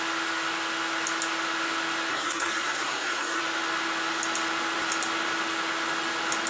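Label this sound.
mouse click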